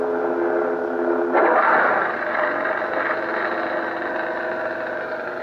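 Lightsaber prop's sound-font hum, steady and pitched, switching suddenly a little under one and a half seconds in as the saber changes from its light side font to its dark side font. A swell leads into a rougher, fuller dark side hum that eases off a little and runs on.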